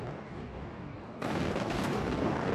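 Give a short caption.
Air-strike explosions.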